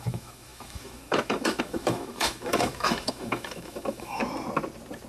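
A run of sharp plastic clicks and knocks from inside an Epson WF-4740 inkjet printer as its raised scanner unit's prop rod is worked loose, clustered from about a second in to about three seconds in, with scattered lighter taps after.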